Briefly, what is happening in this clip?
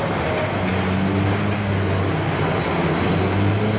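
C62 steam locomotive running, a loud steady noise from its wheels and running gear on the rails.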